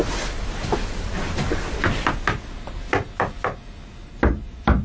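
A hand knocking on a wall, as if sounding it out, in quick sets of three sharp knocks followed by two or three more near the end. A few soft thuds come first.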